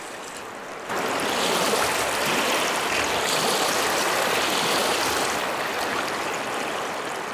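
River water flowing: a steady rushing that comes in about half a second in and eases off slowly toward the end.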